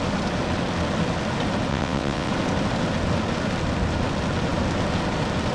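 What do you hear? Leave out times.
Steady rain falling on a car roof, an even wash of sound with no single drops standing out.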